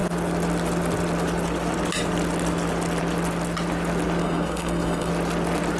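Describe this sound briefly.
Sukiyaki sauce hitting a hot frying pan of vegetables sizzles loudly.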